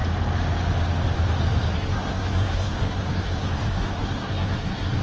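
Steady rumble of road traffic with a low engine hum underneath.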